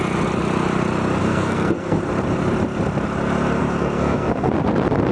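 Motorcycle engine running at a steady speed under way, with wind rushing over the microphone. The engine note drops out briefly about two seconds in, then resumes at a slightly different pitch.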